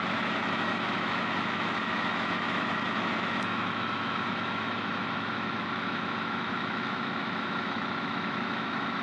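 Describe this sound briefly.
Heavy engines running steadily with a constant hum.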